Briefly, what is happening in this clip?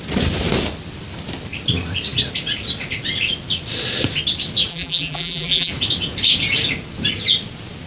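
European goldfinch singing: rapid high twittering throughout.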